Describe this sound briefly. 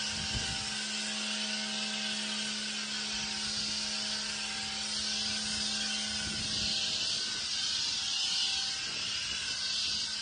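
Greenworks Pro 3000 PSI electric pressure washer spraying soap through a foam cannon: a loud, steady hiss of spray over the steady hum of its brushless motor and pump, kicking in abruptly as the trigger is pulled.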